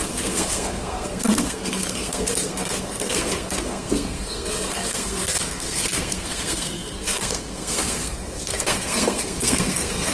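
Slotted wooden spatula knocking and scraping in a pan of sugar syrup as fried urad dal jamun balls are dropped in and turned. Faint, scattered clicks and knocks, with one sharper knock about one and a half seconds in, over a faint steady hum.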